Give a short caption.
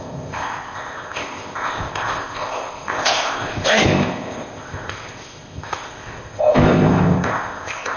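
Table tennis rallies: the celluloid-type ball clicking back and forth off bats and table, with several louder knocks spread through.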